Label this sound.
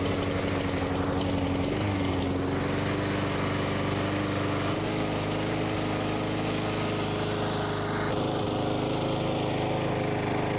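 lawn mower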